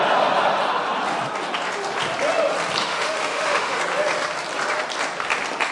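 Comedy club audience applauding after a punchline, loudest at the start and easing off slightly.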